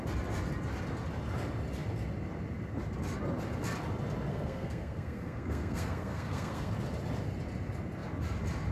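Double-stack container train's well cars rolling past close by: a steady low rumble of steel wheels on the rails, with a few sharp clicks scattered through it.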